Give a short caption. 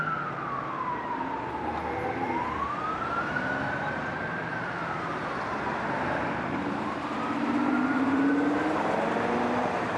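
Road traffic noise.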